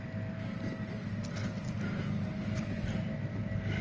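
Steady low rumble of a vehicle's engine and tyres, heard from inside the moving vehicle's cabin.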